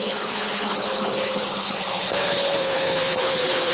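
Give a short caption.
Quadcopter's electric motors and propellers humming steadily as it flies back toward the camera under GPS return-to-home, slowly growing louder as it nears. A few short sharp clicks are heard over it.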